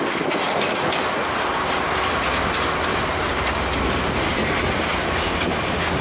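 Container freight train's flat wagons rolling past, a steady low rumble with the wheels clattering irregularly over the rail joints.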